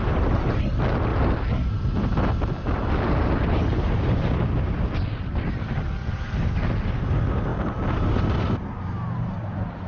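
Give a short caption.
Wind rushing over the helmet camera's microphone, with tyre noise, as an electric dirt bike rides fast on a road, a thin faint whine showing now and then.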